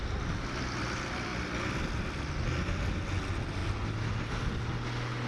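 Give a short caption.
Allis-Chalmers 220's turbocharged six-cylinder diesel engine working under full load as the tractor drags a weight-transfer pulling sled.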